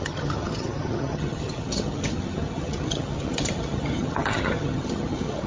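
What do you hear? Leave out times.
Knife working along a whole fish's backbone on a plastic cutting board: irregular clicks and scrapes of the blade on bone and board.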